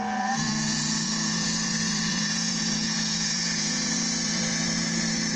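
Sternwheel steamboat's steam whistle blowing one long, steady blast with a hiss of steam. It starts about half a second in and cuts off sharply near the end.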